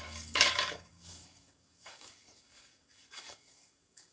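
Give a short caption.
Paper and card pages of a handmade junk journal being turned and handled: scattered rustles, soft flaps and light taps.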